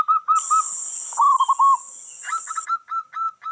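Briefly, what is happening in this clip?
Several zebra doves (perkutut) calling back and forth in rapid trains of short, high coos, some ending in lower dipping notes.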